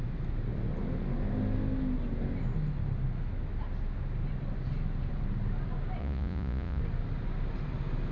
Taoyuan, Taiwan - Place the morning
Square in front of the station, Sony PCM D50 + Soundman OKM II
Taoyuan City, Taoyuan County, Taiwan, 11 September 2013